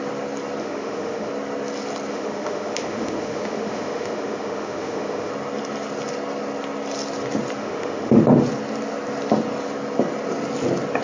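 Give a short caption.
Small clicks and taps of a steel shaft and plastic parts being handled and fitted together on a wooden workbench.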